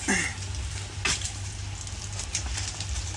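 A heavy kassi, a wrestler's spade-hoe, chopping into loose, dry akhada earth with two sharp strikes about two and a half seconds apart. The first, about a second in, is the louder.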